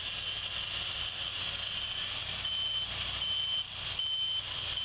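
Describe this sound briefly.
Several portable bandsaw sawmills running at once: engines and blades cutting logs, a loud steady din with a high whine over a low engine rumble.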